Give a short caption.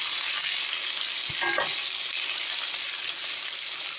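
Chopped onions sizzling in hot oil in a steel kadhai, loud as they first hit the oil and slowly dying down.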